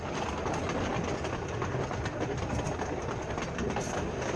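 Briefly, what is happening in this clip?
Blackpool Boat tram car 606 running along the line: a steady rumble of steel wheels on the rails, broken by frequent irregular clicks and clacks.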